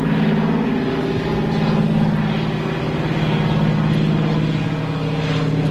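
Douglas DC-3's twin radial piston engines and propellers flying overhead: a steady drone that swells and eases slightly as it passes.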